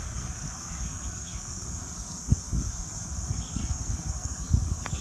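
Wind rumbling on the microphone over a steady high-pitched buzz and a few faint bird chirps, with one light click near the end as a putter strikes a golf ball.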